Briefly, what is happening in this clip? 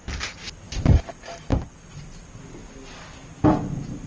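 Bar clamps being loosened and lifted off a glued-up wooden cutting board.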